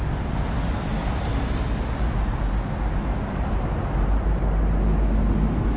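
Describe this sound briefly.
Steady city road traffic: cars and buses running past on the street.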